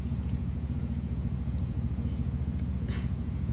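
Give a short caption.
A steady low hum throughout, with a few light clicks of a metal spoon against a ceramic dish as a child eats.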